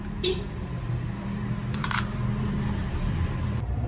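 Sharp plastic clicks from a handheld correction tape dispenser: a small click about half a second in and a louder double click about two seconds in, over a steady low hum.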